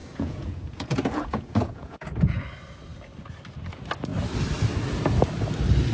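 Handling noise: scattered light knocks and clicks as bedding is shifted on a boat bunk, then a steadier fabric rustle from about three and a half seconds in as the camera brushes against clothing.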